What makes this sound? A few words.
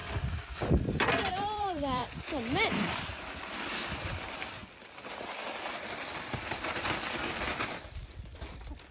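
concrete mix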